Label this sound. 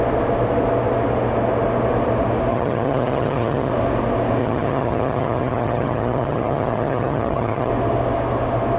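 machinery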